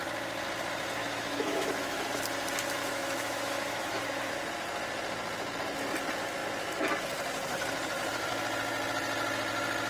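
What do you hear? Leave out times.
Diesel engine of an Airman 30 mini excavator running steadily while its boom and bucket work, with a few brief knocks as the bucket tears into the weeds.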